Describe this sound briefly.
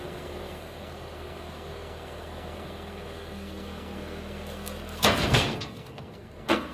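A John Deere skid loader's diesel engine runs steadily, its pitch rising and falling as the grapple works.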